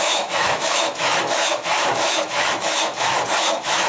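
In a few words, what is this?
hand saw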